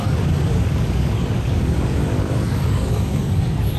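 Dense motorbike and scooter traffic streaming past close by: a steady, loud rumble of many small engines.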